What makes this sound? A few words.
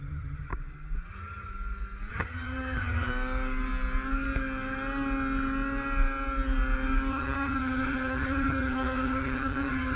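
snowmobile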